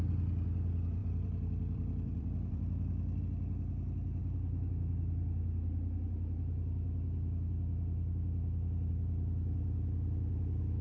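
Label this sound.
car engine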